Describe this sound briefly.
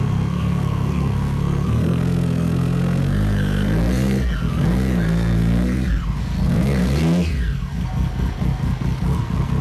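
Sport motorcycle engine idling steadily.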